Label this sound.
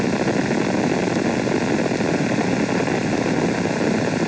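rocket launch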